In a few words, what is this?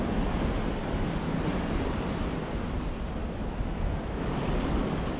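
ocean waves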